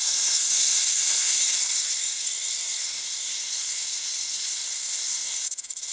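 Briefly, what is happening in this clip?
Snake hissing.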